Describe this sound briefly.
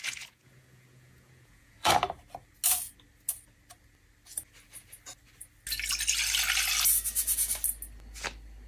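Kitchen food-prep sounds.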